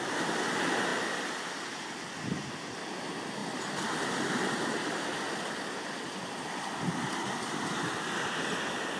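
Sea surf breaking and washing up the beach, swelling and easing in waves, with a couple of brief thumps.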